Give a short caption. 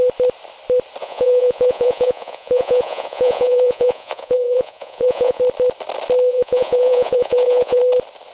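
Morse code sent as a single mid-pitched beep, keyed in quick dots and dashes over radio static with crackles.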